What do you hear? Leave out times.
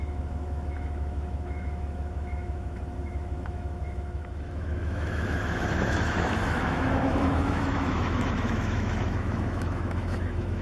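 Metro-North GE P32AC-DM diesel locomotive hauling a passenger train, its engine running with a steady low hum.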